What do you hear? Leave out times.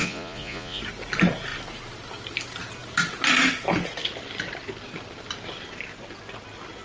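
Eating sounds: wet chewing and mouth smacks with scattered light clicks, some of them plastic forks against glass plates.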